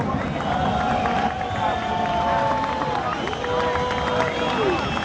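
Arena crowd at a boxing match, a steady noise of many voices with a few long, drawn-out shouts standing out above it.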